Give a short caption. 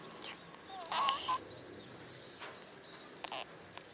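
A black cat with a runny nose, congested with a cold, sniffing and snuffling right at the microphone: about half a dozen short breathy sniffs at irregular intervals.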